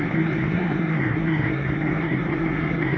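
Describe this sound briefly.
Motorcycle engine and exhaust running at a steady cruise, with wind rushing past the rider.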